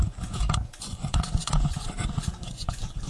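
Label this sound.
relay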